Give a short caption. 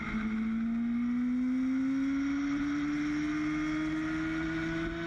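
Onboard sound of a sportbike's engine at speed on a race track.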